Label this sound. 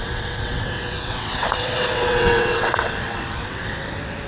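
RC airplane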